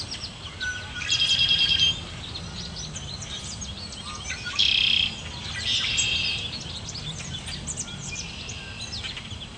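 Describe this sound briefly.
Songbirds calling.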